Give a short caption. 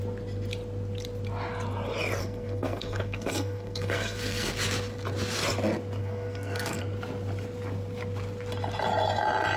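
Langoustine shells cracking and clicking as they are pulled apart and peeled by hand, in many short sharp bursts with eating noises between them, over a faint steady hum.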